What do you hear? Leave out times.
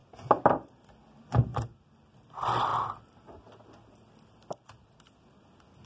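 Metal clicks, clinks and short scrapes as the chainsaw's bar nut is spun on by hand and a combination wrench is fitted and turned on it. The clicks come irregularly.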